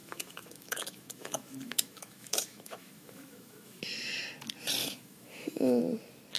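Plastic toy animal figures clicking and tapping as they are pushed together, with mouth-made chewing and breathy eating noises acting out the toy wolves feeding. A short voiced sound about five and a half seconds in is the loudest moment.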